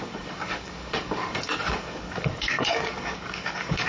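Soft handling noises: a scattering of small clicks and taps as a glass hot-sauce bottle and a tasting spoon are handled, two of them a little louder near the middle.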